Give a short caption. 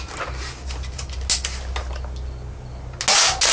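Spring-powered Double Eagle M58A airsoft pump shotgun being pumped and fired again and again: sharp snapping shots and clacks of the pump action, with BBs hitting the aluminium soda cans.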